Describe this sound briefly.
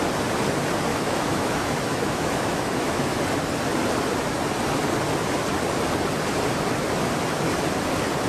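Steady rush of a forest stream flowing over rocks, an even wash of water noise with no breaks.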